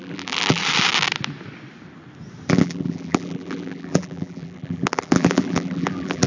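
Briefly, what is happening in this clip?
Fireworks display with mortar-fired aerial shells bursting overhead.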